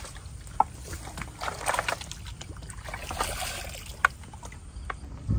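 Hands splashing and sloshing in shallow water, with irregular sharp splashes. A heavy low thump near the end.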